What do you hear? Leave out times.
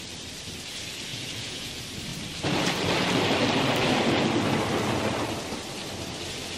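Thunderstorm.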